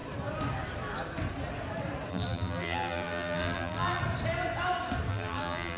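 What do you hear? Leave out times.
A basketball game in play in a large gym: the ball bouncing on the hardwood, short high sneaker squeaks and steady crowd chatter.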